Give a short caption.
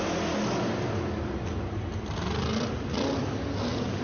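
Dirt Crew Racing monster truck's engine revving hard through a freestyle run, the pitch rising and falling again and again as the throttle is opened and eased off.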